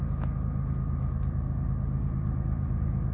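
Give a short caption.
Approaching BNSF coal train's diesel locomotives: a low rumble growing steadily louder.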